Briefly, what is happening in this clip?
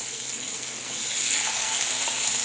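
Garlic and onions sizzling in hot olive oil in a frying pan.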